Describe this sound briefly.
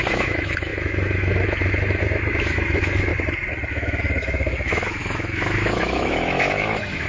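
Yamaha motorcycle engine running while being ridden.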